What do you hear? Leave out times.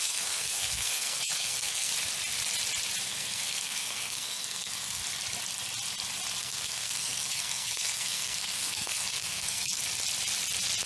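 Mutton snapper fillets frying in hot oil in a pan, with lemon juice being squeezed in: a steady high-pitched sizzle with a few faint ticks.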